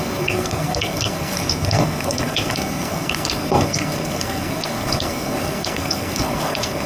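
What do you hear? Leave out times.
Pakkavada fritters deep-frying in hot oil in a kadai on medium heat: a steady sizzle with frequent crackling pops. A perforated metal skimmer turns them, adding a few louder knocks against the pan.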